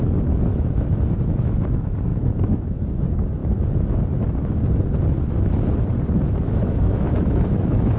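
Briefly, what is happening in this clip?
Steady, loud wind rumble on the camera's microphone while a Jeep drives a gravel desert track, with road and vehicle noise underneath.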